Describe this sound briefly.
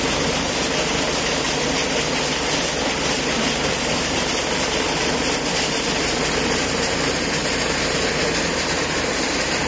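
Bintang Kejora wheel loader's diesel engine running steadily and loudly under work as the machine dumps, reverses and scoops crushed stone.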